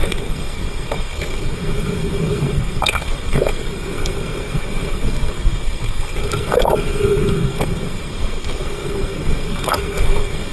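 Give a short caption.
Choppy water splashing over a waterproof camera at the surface.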